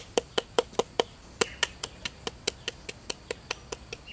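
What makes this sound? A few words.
pounding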